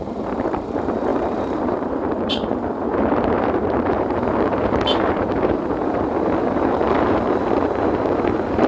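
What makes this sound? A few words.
motorcycle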